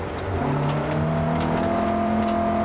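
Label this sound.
car engine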